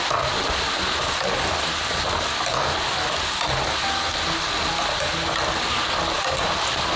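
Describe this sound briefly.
Potatoes deep-frying in hot oil: a steady sizzle broken by frequent, irregular sharp pops and crackles.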